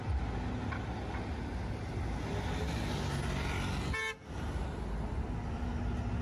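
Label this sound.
fire truck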